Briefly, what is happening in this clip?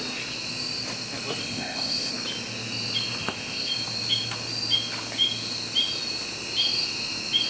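Late-summer insect chorus of crickets chirping steadily in a high, evenly pulsing drone.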